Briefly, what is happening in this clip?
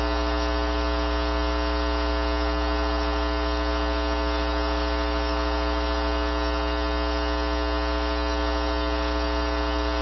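Steady electrical mains hum with a stack of even overtones, unchanging and with nothing else over it: the background hum of the meeting room's audio or recording system during a lull.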